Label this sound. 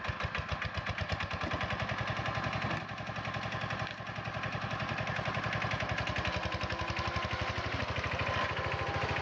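tractor engine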